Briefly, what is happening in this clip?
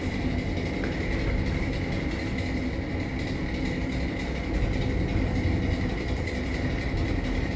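Passenger elevator car travelling upward: a steady low rumble with a constant high whine.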